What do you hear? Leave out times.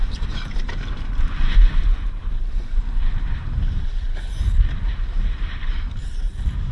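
Strong wind buffeting the camera's microphone, with water rushing and splashing along a Laser dinghy's hull as it sails fast through chop.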